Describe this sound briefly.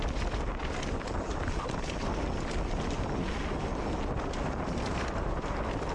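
Wind buffeting the microphone of a bike-mounted camera during a fast mountain bike descent on dirt singletrack, over a steady low rumble from the tyres and trail. Frequent sharp clicks and rattles from the bike run through it.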